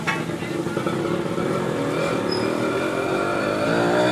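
A motor vehicle engine passing close by, its note rising in pitch and growing louder toward the end, over the steady sizzle of boneless chicken frying in oil on a flat iron tawa. One sharp metal knock sounds just after the start.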